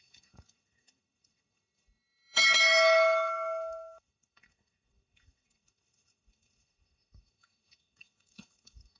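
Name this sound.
struck object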